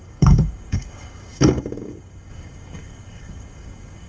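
Handling knocks: a dull thump, a small click, then a sharper knock that rings briefly with a low tone, as objects are picked up and set down.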